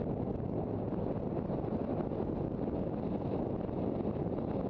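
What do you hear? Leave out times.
Steady wind rushing over the microphone of a Honda CB400 Super Bol d'Or motorcycle ridden at an even speed, with the bike's inline-four engine running beneath it.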